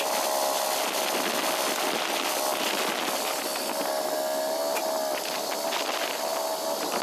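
Woodland Mills portable bandsaw sawmill running, its gas engine holding a steady speed with a steady whine over a rushing noise. A couple of sharp knocks come near the end.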